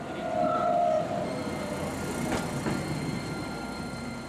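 Hi-tram battery-hybrid light-rail car passing slowly at close range. A falling whine comes in the first second, then steady high-pitched drive tones run under the rumble of the running gear, with two clicks from the wheels a little past halfway.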